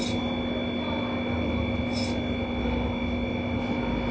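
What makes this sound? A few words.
knife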